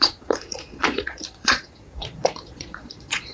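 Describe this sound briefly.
Close-miked chewing of gummy candy: a steady stream of irregular wet, sticky mouth clicks and smacks as the soft gummies are bitten and worked between the teeth.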